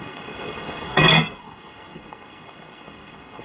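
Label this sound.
pot lid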